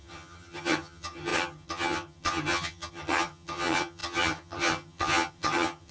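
Hand scraper being pushed in short, repeated strokes across the cast-iron bed ways of a Holbrook lathe, starting about half a second in at about two to three strokes a second, each stroke with a short ring from the iron. It is a step scrape to take about two thou of wear out of the bed at its worst.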